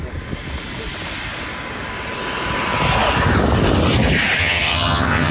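Radio-controlled model airplane flying low past along the runway on its landing approach, landing gear down. Its motor noise swells to its loudest about three and a half seconds in as it goes by, then eases off.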